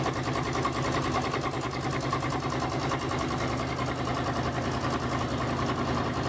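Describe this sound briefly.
Engine of a Northwest 80-D cable crane running steadily, with an even hum that holds the same pitch throughout, while the hoist holds a 2-yard drag bucket as a test weight for the hoist clutch and brake.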